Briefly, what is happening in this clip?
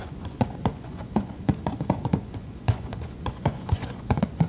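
Long fingernails tapping and scratching on a cardboard box of sanitary pads.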